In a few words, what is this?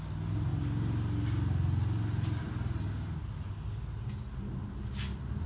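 vehicle engine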